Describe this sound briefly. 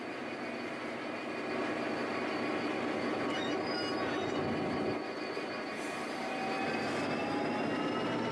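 Irish Rail 071 class diesel locomotive, an EMD two-stroke V12, running while it eases slowly up to its coaches, with a steady low engine note.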